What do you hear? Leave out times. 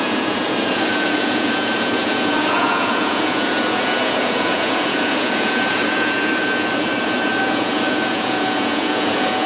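Steady factory-hall noise in a truck assembly plant: a continuous hiss and hum of machinery and ventilation.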